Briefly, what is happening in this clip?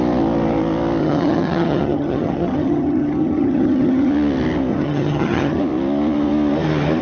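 On-board sound of a motocross dirt bike's engine, revving up and falling back over and over as the rider works the throttle and shifts around the track.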